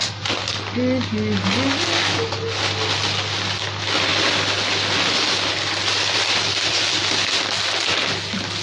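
Plastic shopping bags rustling and crinkling as clothes are handled and packed back into them, over a steady low hum.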